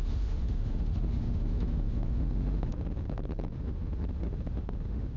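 Motorboat running at speed across the water, a loud steady low rumble of outboard motor and wind buffeting the microphone.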